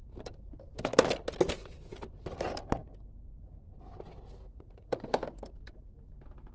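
Handling noises: rustling with sharp clicks and light knocks in two bursts, the louder one about half a second in and a shorter one about four and a half seconds in.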